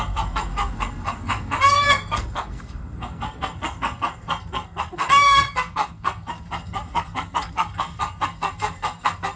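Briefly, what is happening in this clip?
Backyard chickens clucking in a steady rapid stream.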